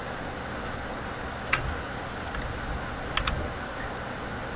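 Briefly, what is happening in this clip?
A few small, sharp clicks as fingers bend and fit a capacitor's wire leads at a tag strip under a tube radio's metal chassis, over a steady low hum and hiss.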